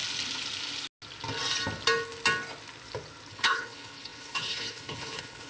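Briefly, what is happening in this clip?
Sliced onions sizzling in hot oil in a large metal pot, loudest in the first two-thirds. After a brief break the sizzle is quieter, and a metal spoon scrapes and taps against the pot several times as the onions are stirred.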